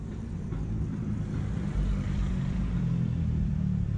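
A motor vehicle's engine running steadily with a low hum, and road noise swelling a little from about halfway through.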